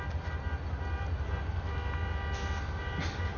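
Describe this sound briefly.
A horn held in one long, steady multi-tone chord, over the low rumble of approaching diesel freight locomotives.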